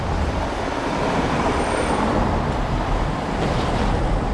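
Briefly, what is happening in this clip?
Street traffic noise: vehicles passing by in a steady rumble, swelling a couple of times as nearer ones go past.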